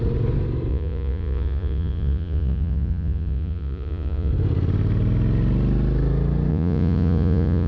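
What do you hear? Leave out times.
Honda NC750X's parallel-twin engine running under way, its pitch rising and falling several times as the rider accelerates and eases off through the bends. A steady hum sits under it.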